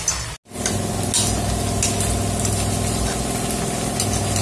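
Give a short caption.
Oil sizzling as pieces of semolina-and-potato dough deep-fry in a kadhai, with a few sharp taps of a metal spatula against the pan.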